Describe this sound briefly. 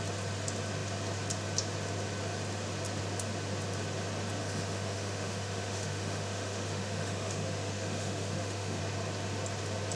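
Hot oil sizzling and bubbling steadily around yeast-dough-wrapped sausages deep-frying in a frying pan, with small sharp crackles scattered throughout. A steady low hum runs beneath.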